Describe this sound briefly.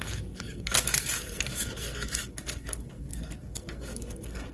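Paper banknotes and clear plastic binder pockets rustling and crinkling as bills are slid in and a pocket is turned and opened, in scattered short crinkles.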